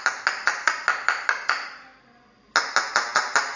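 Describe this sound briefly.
Steel chipping hammer rapidly tapping on a stainless-steel coffee-pot lid deflector around a freshly brazed screw, knocking off the glassy brazing-flux residue.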